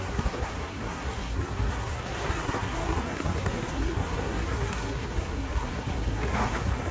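Wind blowing over the microphone outdoors: a steady, fluttering low rumble under a soft airy hiss.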